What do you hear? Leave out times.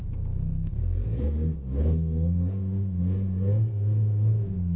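Chevy S10 pickup's engine heard from inside the cab, revving up and down as the truck is driven hard in the snow.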